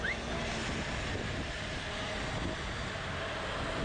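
Steady noise of a moving vehicle, heaviest in the low end, with a brief rising chirp near the start.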